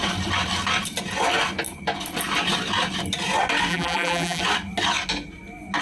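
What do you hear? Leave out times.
Metal spatula stirring thick simmering mung dal in an aluminium kadai, scraping against the bottom and sides of the pan in repeated strokes.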